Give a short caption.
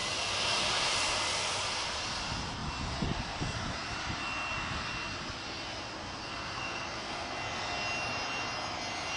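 Jet airliner engines running: a steady rumble.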